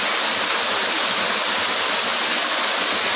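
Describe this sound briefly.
Small rocky waterfall and stream.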